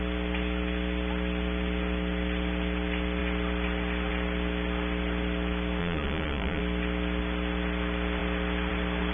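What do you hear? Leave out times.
Steady electrical mains hum with faint hiss on a nest camera's audio feed.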